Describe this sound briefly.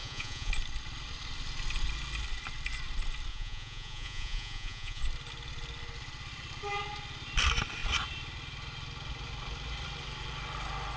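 Riding a motorcycle through city traffic: the bike's engine running under a steady low rumble of wind on the microphone, with other traffic passing. There is one sharp knock late on.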